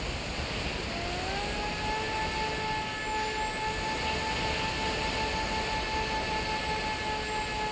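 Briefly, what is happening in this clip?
Wind rushing over the onboard camera of an RC airplane in flight.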